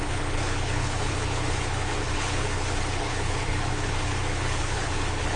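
Steady low hum with an even hiss over it, with no distinct event.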